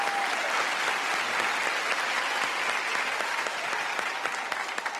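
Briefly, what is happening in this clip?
Studio audience applauding steadily.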